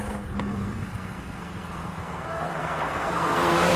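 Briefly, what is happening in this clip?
Hyundai Veloster N's 2.0-litre turbocharged four-cylinder engine accelerating hard through the gears: the revs climb again and again and drop back at each shift.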